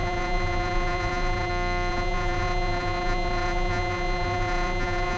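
Steady, unchanging drone of a piston airplane's engine and propeller at climb power, heard through the cockpit intercom as a buzzing hum.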